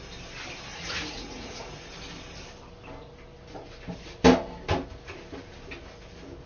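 Kitchen tap running into the sink while a new pot is washed with detergent; the water stops just under two and a half seconds in. Then two sharp knocks, the pot handled in the sink.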